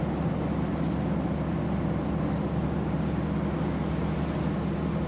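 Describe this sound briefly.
Industrial wood chipper plant running with a steady machine hum.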